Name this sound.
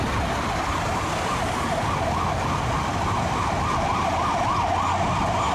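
siren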